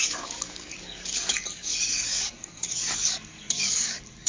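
Steel spatula stirring a watery chickpea, pea and potato curry in a metal kadai: wet scraping with occasional clinks of the spatula against the pan, the sharpest near the end.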